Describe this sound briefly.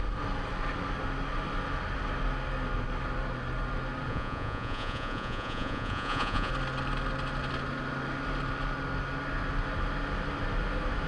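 Snowmobile engine running steadily under the rider while cruising along a trail.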